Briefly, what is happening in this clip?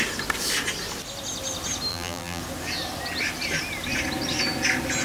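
Eurasian magpies giving harsh, rattling chatter calls in short runs, with smaller birds chirping high-pitched in the background.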